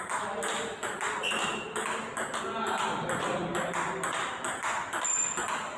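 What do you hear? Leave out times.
Table tennis multiball drill: balls are fed one after another and struck back, with rapid hits of ball on bat and bounces on the table. These make a fast, steady run of sharp clicks, some with a short high ping.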